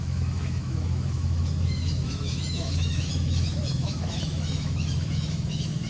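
Small birds chirping in quick high notes from about one and a half seconds in, over a steady low hum; a brief sharp crackle near the end.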